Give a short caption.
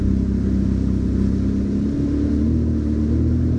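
Jet ski engine running at speed with a steady drone.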